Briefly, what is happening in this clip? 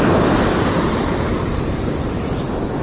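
Surf breaking and washing up a sandy beach, with wind rushing over the microphone.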